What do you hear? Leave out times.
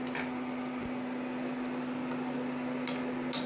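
Steady low hum with a constant hiss, broken by a few faint short clicks. This is kitchen room tone while a pan of gravy simmers on the gas stove.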